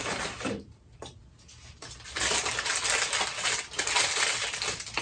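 A paper chicken-nuggets bag crinkling and rustling as it is handled and opened, with short rustles at first and steadier, louder crinkling through the second half.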